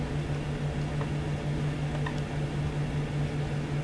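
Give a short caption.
Dry-erase marker writing on a whiteboard: a few faint taps and squeaks of the tip at irregular moments, over a steady low hum in the room.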